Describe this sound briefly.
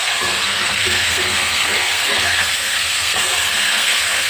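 Cauliflower florets sizzling in hot oil in a steel kadai, stirred with a perforated steel ladle that now and then scrapes and knocks against the pan.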